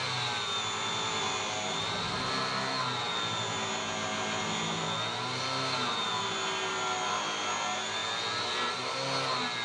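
Corded angle grinder grinding through the metal fixings of a trailer tub. It makes a loud, steady whine whose pitch rises and falls slowly, about every two seconds.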